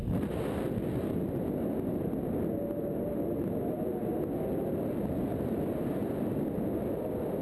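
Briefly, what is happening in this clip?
Wind rushing over the camera microphone in flight under a tandem paraglider.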